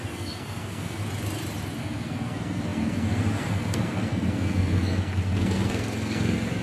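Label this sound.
vehicle engine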